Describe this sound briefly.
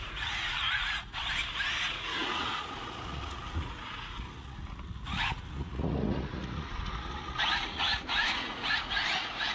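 Arrma Limitless RC speed-run car on 8S power, its motor and gears making a high-pitched, jet-like whine that swells and fades over several runs, sometimes cut into short stabs.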